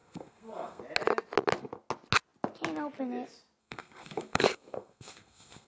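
Close handling noise: a run of sharp clicks, knocks and rustles, densest in the first half and again about two-thirds through. Between them a voice makes short unclear sounds.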